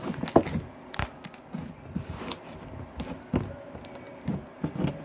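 White fluffy slime being stretched and squeezed by hand, making irregular sticky pops and crackles.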